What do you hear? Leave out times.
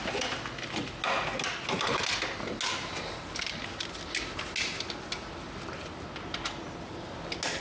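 Socket ratchet wrench clicking in several bursts of rapid clicks, with metal tool knocks, as a bolt on the engine front is worked loose, plausibly the timing-belt tensioner pulley bolt.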